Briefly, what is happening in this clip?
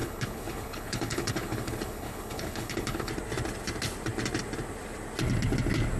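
Irregular plastic clicks and taps as a dash cam is handled and worked against its heat-deformed plastic windshield mount.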